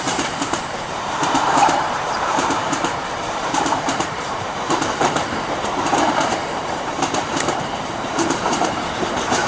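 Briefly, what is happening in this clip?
A diesel train passing.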